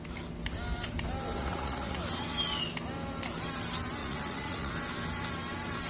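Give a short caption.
Small electric drive motors of a radio-controlled toy bulldozer whining steadily.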